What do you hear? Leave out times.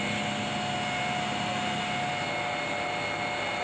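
Fire engine's motor running steadily: a constant hum with a few steady whining tones over it.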